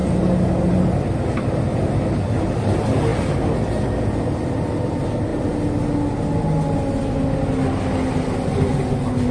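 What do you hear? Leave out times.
MAZ-103 city bus under way, heard from inside the cabin: engine and drivetrain running with a low rumble and a whine that slowly rises and falls as the bus changes speed, with a few faint rattles.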